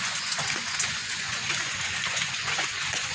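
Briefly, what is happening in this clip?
Heavy rain falling on a tarpaulin shelter, with many sharp drip ticks.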